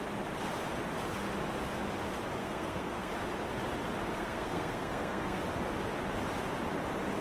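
Steady rushing of water wash and wind, with a faint low hum from a passing motorboat's engine.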